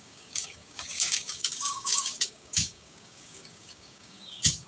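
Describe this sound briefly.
Feet and hands rustling through dry leaf litter and forest undergrowth in several bouts, broken by about seven single sharp cracks of sticks.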